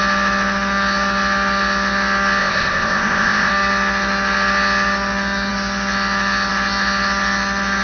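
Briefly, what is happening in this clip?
CNC router spindle running steadily while its bit cuts a hexagonal coaster pocket into wood at a slow feed.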